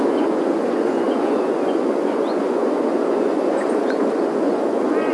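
A common pheasant calling once, briefly, about four and a half seconds in, over steady background noise, with a few faint chirps from small birds.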